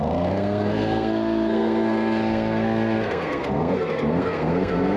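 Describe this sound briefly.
Gas-powered handheld leaf blower running: the engine climbs to full throttle and holds there steadily.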